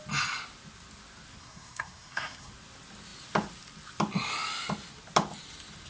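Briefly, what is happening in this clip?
Irregular light clicks and knocks, about a dozen, with a couple of brief scrapes, from hands and a tool working on the plastic drain pump housing of a washing machine.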